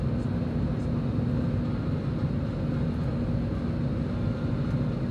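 Airbus A320 cabin noise in the climb after takeoff: a steady roar of jet engines and airflow heard through the fuselage, with a steady low hum running under it.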